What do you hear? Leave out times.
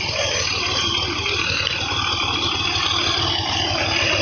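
Tractor engine running steadily.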